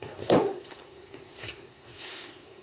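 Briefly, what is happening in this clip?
Paperboard pieces set down and slid across a plastic cutting mat.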